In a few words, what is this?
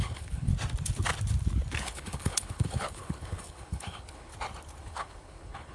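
horse hooves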